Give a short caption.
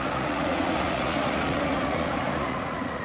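Fire engine siren rising briefly.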